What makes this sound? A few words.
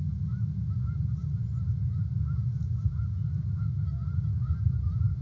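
birds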